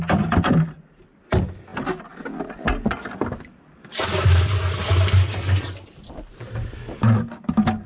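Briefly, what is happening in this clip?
Maple sap poured from a plastic pail into a plastic barrel.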